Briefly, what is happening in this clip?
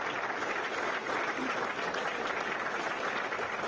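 Audience applauding.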